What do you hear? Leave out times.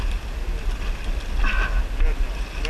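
Wind buffeting the microphone in a steady low rumble over the flow of shallow river water.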